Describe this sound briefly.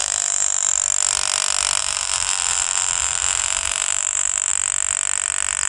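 A small toy outboard motor on a model boat runs with a high whine.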